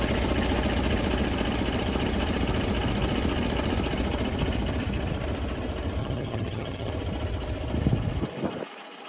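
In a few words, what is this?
truck engine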